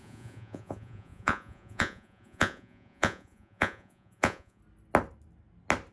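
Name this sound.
hammer on rock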